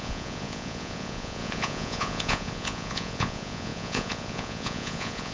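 Irregular light clicks and taps from handling an Intel NUC mini PC's case and its perforated metal drive bracket.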